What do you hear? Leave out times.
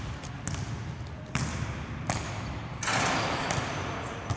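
Basketballs bouncing on a hardwood gym floor: several sharp, irregularly spaced thuds that echo in the large hall.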